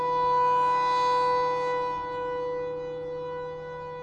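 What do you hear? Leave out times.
Federal Signal Thunderbolt 1000 rotating civil-defense siren sounding a steady single tone during a test.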